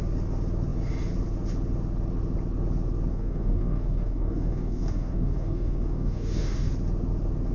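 Car engine idling while stopped, heard from inside the cabin as a steady low rumble, with a few faint brief noises over it.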